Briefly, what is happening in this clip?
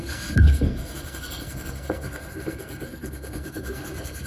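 Red colored pencil scratching faintly and steadily on paper, colouring in a drawing with back-and-forth strokes.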